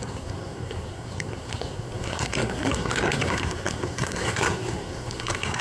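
A Big Bite Baits plastic soft-bait package crinkling and crackling as it is handled and bent, in scattered sharp crackles that are busiest around the middle.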